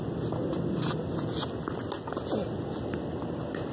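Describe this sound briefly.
Tennis ball struck by rackets and bouncing on a hard court.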